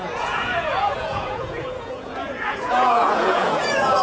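Many voices overlapping in chatter and calls on a football ground, with no single clear speaker.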